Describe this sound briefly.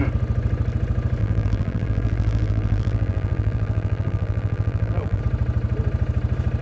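Cattle mooing close by.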